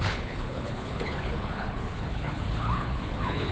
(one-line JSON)
{"title": "Bade St., East Dist., Taichung City - Walking through the traditional market", "date": "2017-03-22 08:28:00", "description": "Walking through the traditional market", "latitude": "24.14", "longitude": "120.69", "altitude": "83", "timezone": "Asia/Taipei"}